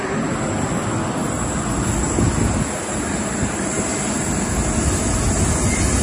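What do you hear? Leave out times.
Container freight train running through the station close by, its wagons rolling past with a steady rumble and occasional sharp clicks from the wheels.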